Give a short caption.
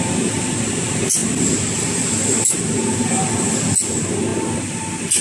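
Paper towel rewinding line machinery running at steady speed.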